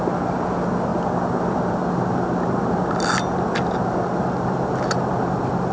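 A fishing rod and spinning reel being handled close to the microphone: three short clicks and rustles a little past the halfway point, over a steady low background noise.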